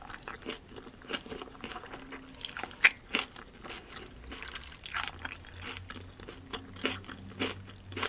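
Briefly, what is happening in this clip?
Close-miked eating of wide, saucy pulled noodles: steady wet chewing and mouth clicks.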